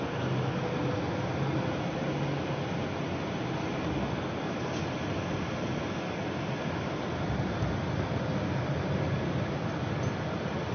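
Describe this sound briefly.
Cabin noise inside a moving BKM 32100D electric trolleybus.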